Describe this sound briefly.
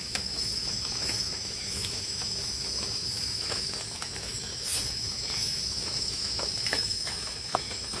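Steady high-pitched insect chirring throughout.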